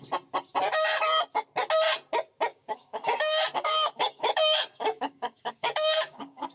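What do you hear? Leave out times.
Rooster and hens calling almost without a break: clucking and cackling in quick runs of notes, with crowing mixed in and a few short pauses.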